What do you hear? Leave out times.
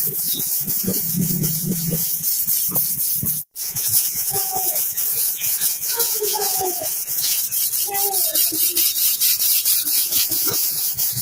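Stiff-bristled plastic hand scrub brush rubbing back and forth over a woven plastic floor mat: a steady scratchy scrubbing of quick, repeated strokes.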